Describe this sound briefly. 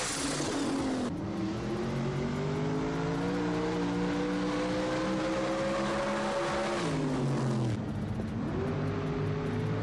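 Drag race cars' engines at full throttle, rising in pitch.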